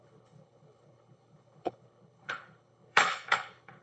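Glass bowl clinking against a granite countertop: one light knock, then two louder clinks with a short high ring near the end.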